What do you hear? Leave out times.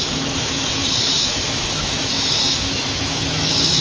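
Insects buzzing.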